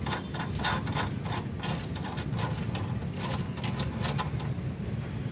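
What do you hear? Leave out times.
Small metallic clicks and taps of a cable lug and nut being fitted by hand onto a MIG welder's minus output terminal bolt.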